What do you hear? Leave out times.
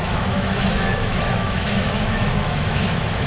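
Steady low rumbling background noise with no distinct events.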